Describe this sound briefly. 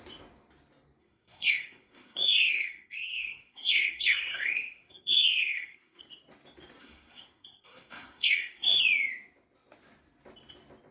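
Young green-winged saltator (trinca-ferro) singing: short phrases of two or three clear whistled notes, each sliding down in pitch.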